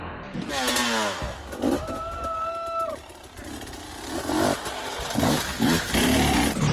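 Enduro dirt bike engine revved in short blips. A rev falls in pitch about half a second in and is held steady for about a second, then quick, louder blips come near the end.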